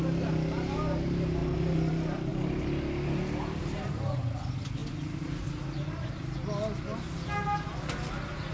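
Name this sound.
car engine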